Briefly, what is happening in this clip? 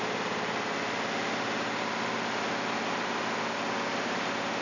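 Ford 390 FE V8 stroked to 445 cubic inches, carbureted, idling steadily on an engine dyno with no load applied.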